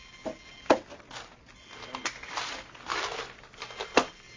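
A plastic bottle of antacid tablets being opened and handled: a sharp click about a second in and another near the end, with tablets rattling and rustling in between.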